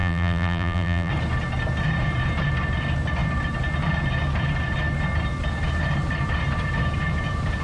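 Belt-driven Oliver stationary baler running under power while baling straw: a steady, rhythmic mechanical clatter with a steady high-pitched whine over it.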